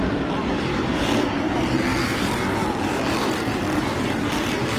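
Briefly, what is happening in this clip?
Stadium Super Trucks racing, several V8 engines running loud and revving up and down as the pack passes.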